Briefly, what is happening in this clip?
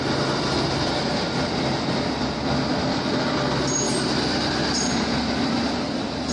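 Two coupled Trenitalia Minuetto diesel multiple units pulling away from a standstill, their diesel engines running under load and growing louder as the train gathers speed.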